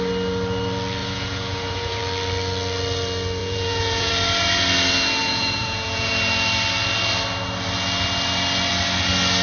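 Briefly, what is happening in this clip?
MSH Protos 500 electric RC helicopter flying overhead: a steady whine from its brushless motor and rotor, with the blade whoosh swelling and fading as it manoeuvres.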